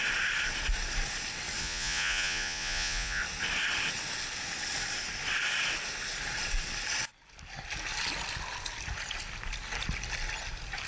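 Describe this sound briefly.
Seawater sloshing and splashing against a surfboard, heard close up from a camera mounted on the board.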